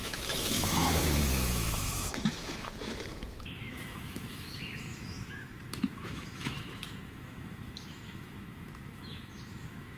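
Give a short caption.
A bottom-rod cast.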